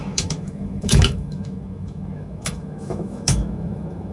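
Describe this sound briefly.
Small scattered clicks and taps of plastic and metal parts on an RC crawler chassis being handled while a screw is worked into place.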